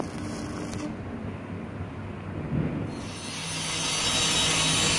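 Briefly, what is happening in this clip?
Stick arc welding with a D100e hardfacing electrode, laying a hard-surfacing bead on steel plate, with a few sharp clicks.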